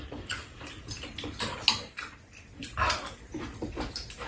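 Eating sounds: ramen noodles slurped and chewed in irregular short bursts, with chopsticks clicking against the bowls now and then.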